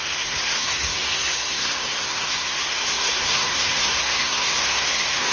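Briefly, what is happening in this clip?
Onion-tomato masala with a little water sizzling steadily in a frying pan on the stove, an even fine crackle, as the spices cook down and start releasing oil.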